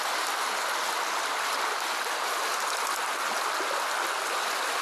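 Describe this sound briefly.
Shallow river riffle rushing steadily over stones: an even, unbroken water noise.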